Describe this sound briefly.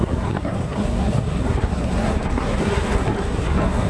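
DJI Phantom quadcopter's motors and propellers buzzing steadily close to the microphone.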